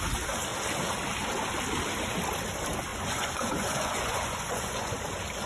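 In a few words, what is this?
waves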